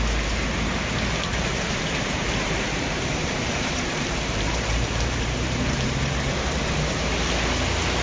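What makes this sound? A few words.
rain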